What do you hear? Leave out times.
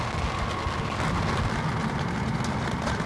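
Rain falling on a moored sailing yacht: many separate drop ticks over a steady hiss, with a low rumble underneath.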